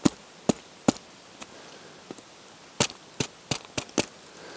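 Knife point jabbing into a plastic water bottle's cap to pierce a hole: sharp clicks, three in the first second or so and a quicker run of five near the end.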